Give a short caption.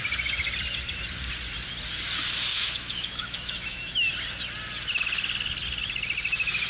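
Wild birds calling in the open.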